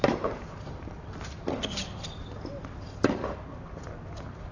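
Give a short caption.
Tennis ball struck back and forth in a long baseline rally.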